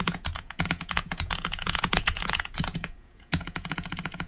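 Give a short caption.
Typing on a custom Bakeneko mechanical keyboard with GMK Red Samurai keycaps over JWK JWICK Yellow Pro switches, modded with PE foam and tape: rapid runs of keystroke clacks broken by short pauses.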